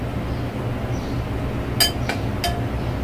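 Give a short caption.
A metal spoon clinking against ceramic dishes while seasoning is spooned onto pork ribs.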